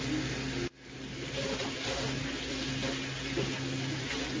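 Kitchen faucet running steadily into a stainless steel sink, the stream falling through curly hair extensions as conditioner is rinsed out. The sound cuts out suddenly about a second in and fades back within half a second.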